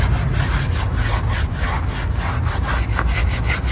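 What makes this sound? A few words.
scrubbing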